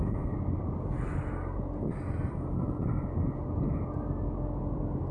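Ship underway at sea: a steady low engine drone under the rush of water along the hull, with irregular gusts of wind on the microphone.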